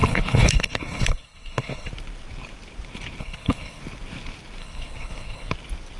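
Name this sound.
bicycle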